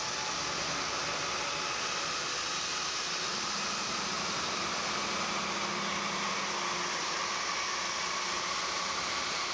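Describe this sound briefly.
Norfolk Southern freight train passing at close range: its lead diesel locomotives running loud and steady with wheel and rail noise.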